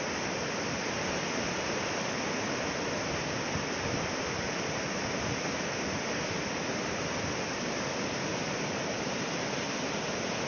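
Ocean surf breaking on a sandy beach, a steady, even wash of noise with no distinct crashes.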